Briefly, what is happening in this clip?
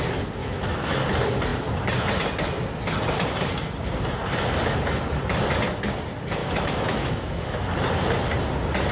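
Freight train cars rolling past.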